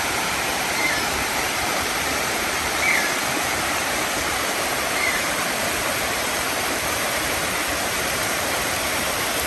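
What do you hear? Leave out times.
Shallow forest stream running and splashing over stones, a steady rush of water.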